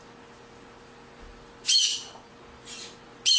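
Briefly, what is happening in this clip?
Green-cheeked conures giving short, loud, harsh squawks, about eight at irregular intervals, some in quick pairs.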